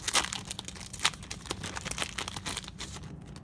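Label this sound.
booster pack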